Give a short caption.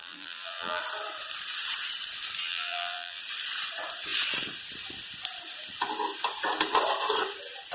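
Stuffed radish paratha sizzling on a hot non-stick tawa, with light clicks of a metal spatula.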